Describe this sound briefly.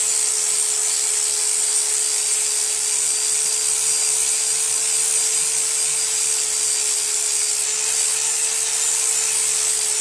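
Angle grinder sharpening the cutting edge of a steel lawn-tractor mower blade: a steady motor whine under a harsh grinding hiss.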